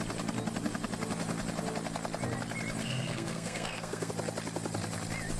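Bell UH-1 military helicopter hovering just above the ground: the fast, even beat of its main rotor over a steady engine hum. It cuts off suddenly at the end.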